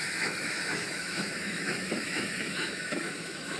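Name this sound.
steam locomotive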